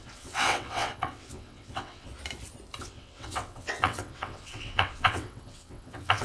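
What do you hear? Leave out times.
Hands patting and pressing a crumb coating onto seafood on a ceramic plate: soft rubbing and crunching.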